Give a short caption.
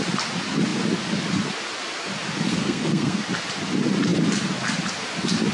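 Outdoor ambience.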